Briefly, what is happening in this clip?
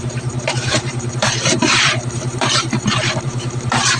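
A metal slotted turner stirring and turning pieces of marinating oarfish in a basin: repeated clinks and scrapes of metal against the bowl and the wet fish.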